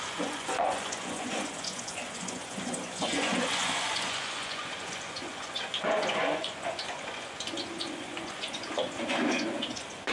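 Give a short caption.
Spoonfuls of chicken-and-walnut batter sizzling as they drop into hot oil in a metal pan.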